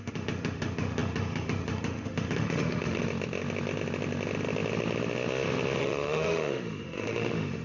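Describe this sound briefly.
Kawasaki KLX dirt bike with a 240cc bore-up single-cylinder four-stroke engine, revved on the stand.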